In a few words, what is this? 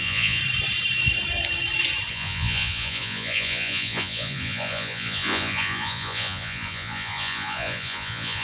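animal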